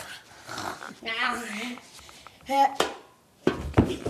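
A young boy making wordless, animal-like vocal noises in two stretches, followed by a sharp knock about three seconds in and dull thumps and rustling near the end.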